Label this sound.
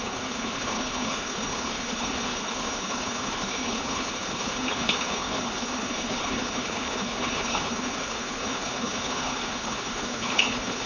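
background noise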